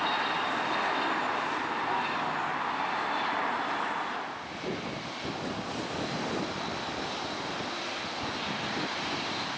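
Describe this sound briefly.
Boeing 747-8F freighter's four GEnx turbofan engines running at taxi power: a steady high whine over a broad jet rush.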